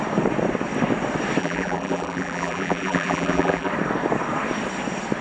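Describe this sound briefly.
Boeing Jetfoil's gas turbines running at low power as the hydrofoil ferry manoeuvres hullborne into its berth: a steady rushing noise with a thin high whine over it.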